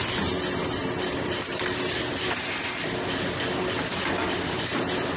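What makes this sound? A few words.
packing machine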